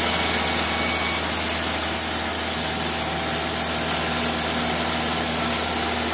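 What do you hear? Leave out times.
TimberKing 2000 band sawmill running steadily as its band blade saws a board off a cypress cant, the engine hum under the cutting noise.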